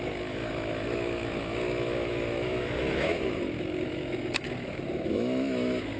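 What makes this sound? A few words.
dirt bike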